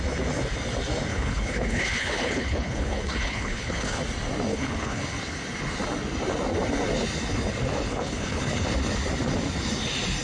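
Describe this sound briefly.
Jet engines of a Qatar Airways Airbus A350-1000, Rolls-Royce Trent XWB turbofans, giving a steady, rough rumble with no clear rise or fall.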